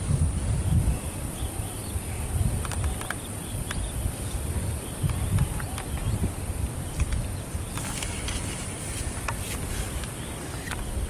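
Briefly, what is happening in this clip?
Steady high-pitched drone of insects, with scattered small clicks and a few short rustles of close-by handling.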